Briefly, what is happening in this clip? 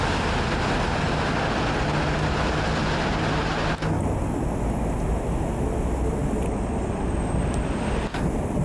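Class 810 diesel railbus running slowly over the tracks as it approaches, a low steady engine rumble under a broad background hiss.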